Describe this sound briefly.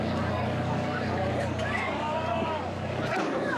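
Shouting and yelling voices from an outdoor wrestling bout, over a steady low hum.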